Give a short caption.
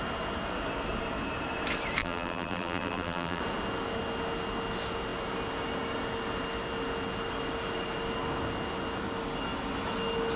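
Station platform ambience with a steady hum beside a standing 651 series express train.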